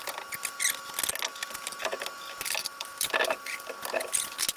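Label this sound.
ratchet strap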